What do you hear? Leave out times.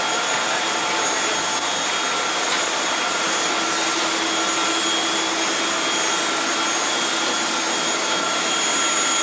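Steady, loud jet airliner noise on an airport apron: a continuous hissing rush with several steady whining tones over it.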